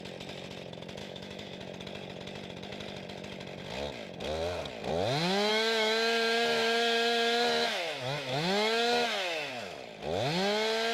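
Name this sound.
chainsaw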